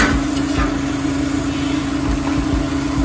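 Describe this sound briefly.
Spoon scraping caramelized onion out of a pan into a small container, with a few scattered clinks and taps of the utensil, over a steady mechanical hum.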